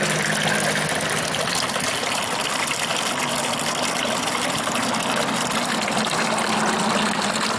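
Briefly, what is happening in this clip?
Small garden pond fountain, its water falling from a spout and splashing steadily into the pond.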